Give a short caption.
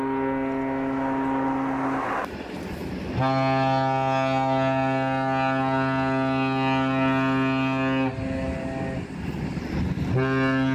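Mogami-class frigate ship's horn sounding long, deep, steady blasts.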